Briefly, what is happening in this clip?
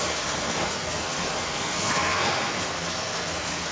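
1979 Dodge Lil Red Express's 360 V8.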